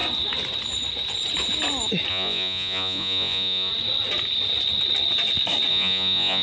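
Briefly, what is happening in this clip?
Steady high-pitched drone of insects, with scattered clicks and rustling of dry palm fronds as a puppy is grabbed and lifted.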